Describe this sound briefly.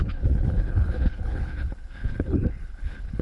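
Wind buffeting the microphone of a head-mounted action camera, with irregular knocks and rattles from hands and feet moving along a monkey bridge's steel cables.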